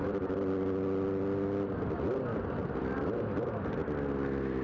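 Benelli motorcycle engine and exhaust running at road speed, heard from the rider's seat. The engine note is steady, dips and rises again about two seconds in, then holds steady.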